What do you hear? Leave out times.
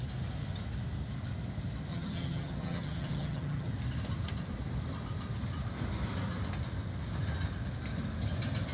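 Freight cars (boxcars and tank cars) of a Norfolk Southern train rolling past on the rails with a steady rumble of wheels on track, the train slowing to stop in a siding.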